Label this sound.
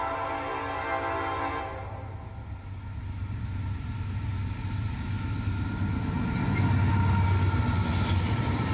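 freight train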